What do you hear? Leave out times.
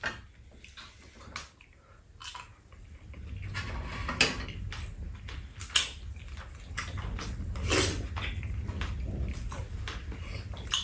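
Eating at a shared meal: metal spoons and chopsticks clicking and scraping against ceramic bowls and a frying pan, with chewing.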